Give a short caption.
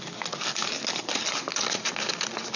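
Patterned origami paper crinkling and rustling as it is folded and creased by hand: a steady run of small, irregular crackles.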